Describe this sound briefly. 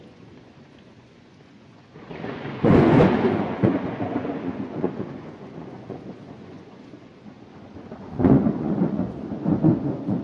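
Thunderstorm.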